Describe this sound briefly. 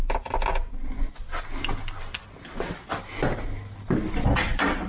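Irregular clicks, taps and knocks of a hasp and a marker being handled against the steel door of an electrical switchboard enclosure.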